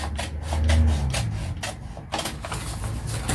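Scissors cutting through paper: a quick, uneven run of short snips with crisp paper rustling between them.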